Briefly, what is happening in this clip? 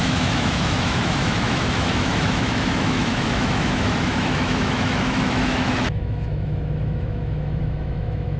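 John Deere tractor engine running steadily, heard from inside the cab.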